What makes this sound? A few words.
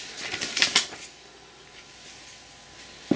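paper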